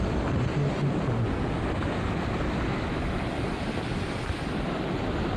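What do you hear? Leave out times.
Steady rushing noise of a mountain waterfall, the Răchițele (Vălul Miresei) cascade, with a few faint footsteps on a gravel track.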